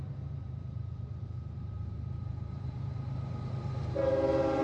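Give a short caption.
Freight locomotive air horn, several notes sounding together, blowing three blasts, the third much longer and louder.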